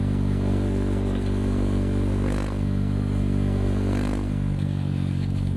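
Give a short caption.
Yamaha WR155R's 155 cc single-cylinder four-stroke engine running through a Norifumi Rocket 4 aftermarket exhaust while riding.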